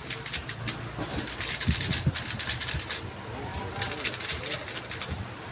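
QiYi M Pro magnetic 3x3 speedcube being turned quickly by hand, its plastic layers giving rapid clicking. There are two spells of turning, the second starting about three and a half seconds in.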